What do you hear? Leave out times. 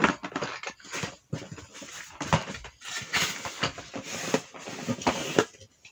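Cardboard toy box and plastic fidget toys being handled on a bed: irregular rustling, scraping and light clicks in short clusters.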